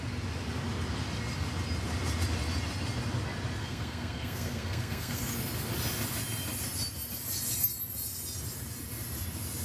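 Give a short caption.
Double-stack intermodal freight train's well cars rolling past with a steady low rumble, the wheels squealing at high pitch several times.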